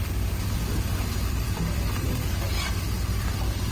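Butter, onion and flour roux sizzling steadily in a skillet as it cooks, stirred with a silicone whisk that gives a few faint scrapes against the pan.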